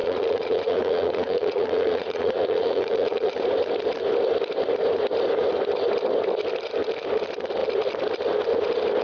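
Steady rush of wind and road noise on a bicycle-mounted camera while riding, with small rattling ticks from the bike and mount over the pavement.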